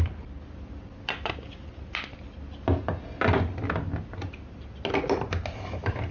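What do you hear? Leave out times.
Plastic marble-run track pieces and building blocks being handled and pressed onto studs, with irregular clacks and clicks.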